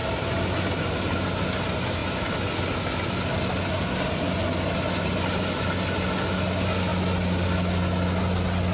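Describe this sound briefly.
Kubota DC-70 Plus combine harvester running steadily as it harvests corn: a continuous diesel engine hum mixed with the noise of the cutting header and threshing.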